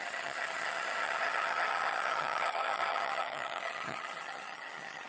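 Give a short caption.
HO-scale Santa Fe diesel locomotive's sound decoder playing a diesel engine running, mixed with the rolling of the model freight cars on the track.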